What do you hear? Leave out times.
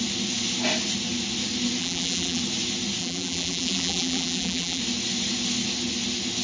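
Agriculex CB-3 column seed cleaner's blower running, a steady rush of air with a low hum underneath, as it blows up through a column of soybeans to lift out chaff and light material.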